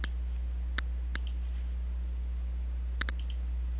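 Computer mouse button clicks, about five sharp clicks with a quick pair near the end, over a steady low electrical hum.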